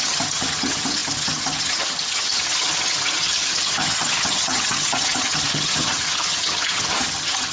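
Egg and chopped garlic frying in oil in a non-stick wok, sizzling with steady crackles, while a silicone spatula stirs and scrapes to scramble the egg.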